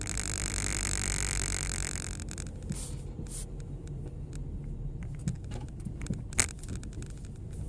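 Low rumble of a slow-moving car heard from inside the cabin, with a hiss of road noise that drops away about two and a half seconds in. A few scattered clicks and knocks sound over it, the sharpest one late on.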